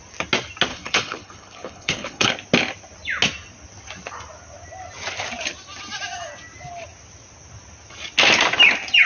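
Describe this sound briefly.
Sharp knocks and clicks of bamboo sticks being handled and chopped while a frame is built, irregular throughout.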